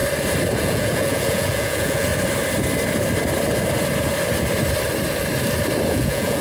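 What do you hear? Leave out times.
Case IH Axial-Flow combine harvester running under load while harvesting.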